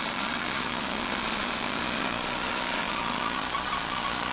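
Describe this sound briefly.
Norwood portable bandsaw mill running under load, its engine drone steady as the band blade cuts through a log, with its drive belt just re-tensioned after slipping.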